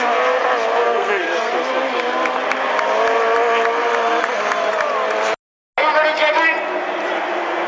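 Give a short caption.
Rallycross car engine revving hard and changing gear, its pitch rising and falling over and over, with some tyre squeal.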